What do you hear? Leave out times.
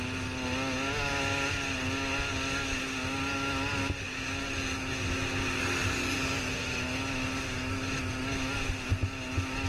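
2009 KTM EXC 125's two-stroke single-cylinder engine running hard under the rider.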